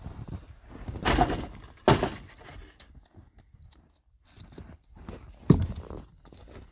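Snow-covered birch logs being handled and loaded onto a firewood sled: a scraping thud a little over a second in, a sharp wooden knock about two seconds in, and another sharp knock near the end.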